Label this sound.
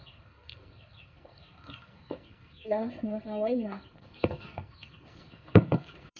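baby laughter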